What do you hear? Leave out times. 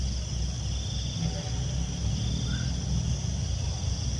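Crickets and other night insects trilling steadily.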